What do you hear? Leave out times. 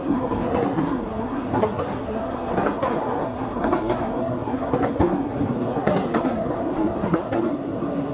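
Hanshin Railway electric train running steadily along the line, a continuous rumble with the wheels clacking over rail joints.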